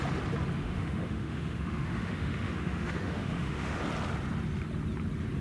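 Steady low rumble of wind on the microphone over the wash of harbour water, with no ship's whistle sounding.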